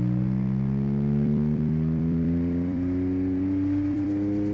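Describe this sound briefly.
Kia Stinger GT's twin-turbo 3.3-litre V6 exhaust, mid pipes removed so only the primary cats remain, heard from inside the cabin under gentle acceleration.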